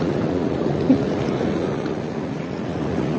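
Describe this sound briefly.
Turbulent river water rushing and churning steadily.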